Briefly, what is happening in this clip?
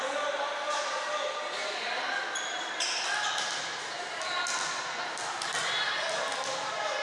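Volleyball rally in an echoing gym: sharp slaps of the ball being served and hit, over continuous chatter and calls from players and spectators.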